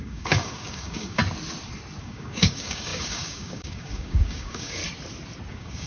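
Long-handled garden tool striking and scraping into soil, about five strikes over a steady scratchy scraping.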